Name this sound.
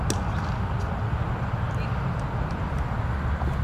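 cricket bat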